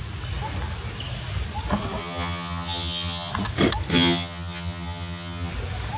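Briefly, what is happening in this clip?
Steady high-pitched insect drone in the background.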